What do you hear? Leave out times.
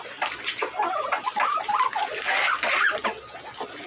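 A pen of guinea pigs rustling and feeding in grass and hay, with many small clicks and scattered soft animal calls.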